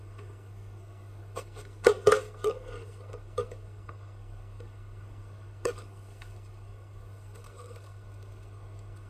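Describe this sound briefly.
Plastic dust cup and filter parts of a Khind VC9678 handheld cordless vacuum being handled.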